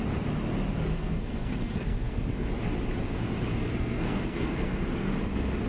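Steady heavy rumble of a moving bus: engine and road noise heard from inside. It cuts off suddenly near the end.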